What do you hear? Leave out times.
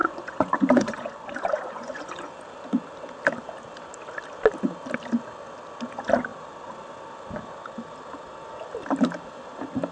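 Swimmers moving and kicking in the water, heard from below the surface by an underwater camera.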